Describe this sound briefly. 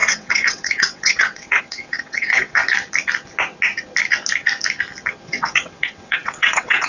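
Cat eating diced duck breast and egg from a bowl.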